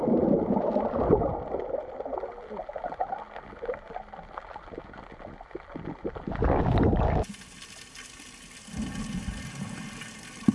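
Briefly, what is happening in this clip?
Muffled water sounds picked up by an action camera at and under the sea surface. Dull sloshing and splashing come first.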